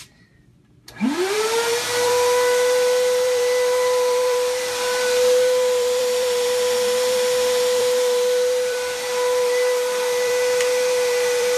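A high-voltage hairpin Tesla circuit switching on about a second in. Its whine glides quickly up in pitch and settles into a loud, steady buzzing tone over a constant hiss.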